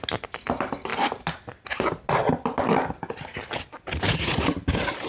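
Irregular rustling, crinkling and light knocks as cardboard and plastic packaging is handled, with a short pause about three and a half seconds in.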